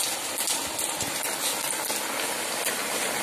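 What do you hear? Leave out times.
Cabbage vadas deep-frying in hot oil in a kadai: a steady sizzle with frequent sharp crackles and pops.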